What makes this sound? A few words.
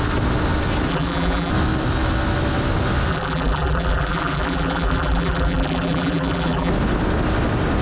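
motorcycle ride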